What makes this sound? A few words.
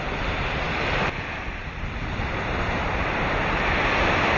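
ocean waves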